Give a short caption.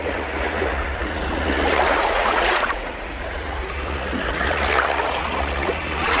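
Ocean surf: waves washing in and breaking.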